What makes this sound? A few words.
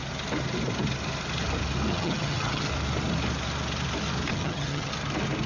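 car engine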